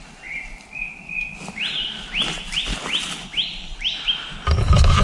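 A woodland bird singing: a short steady whistle, then a run of about six quick rising notes, evenly spaced about half a second apart. Near the end, loud rustling and knocks cover it.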